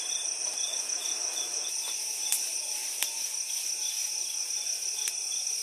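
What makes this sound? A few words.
insects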